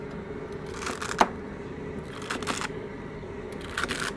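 Chef's knife chopping through a bundle of celery stalks on a plastic cutting board, about four chops roughly a second apart.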